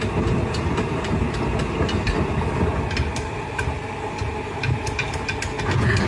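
Front-loading washing machine running, its drum turning laundry with a steady low rumble and many sharp clicks scattered through it. A steady hum comes in near the end.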